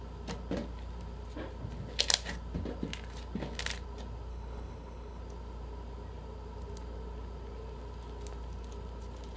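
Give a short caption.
Slime being squished and pressed by hand, with bursts of crackling and popping from the foam-bead slime. Quieter stretches fall between the bursts.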